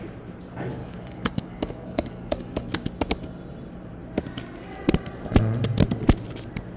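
Computer keyboard typing: irregular, quick key clicks, with four much louder keystrokes a little past the middle.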